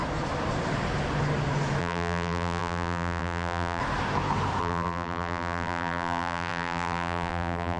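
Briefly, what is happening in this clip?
Road traffic on a city street.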